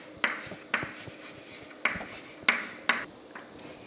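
Chalk writing on a chalkboard: a handful of short, sharp scratching strokes and taps with pauses between them.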